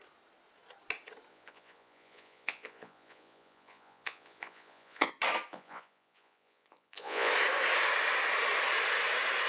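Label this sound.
heat gun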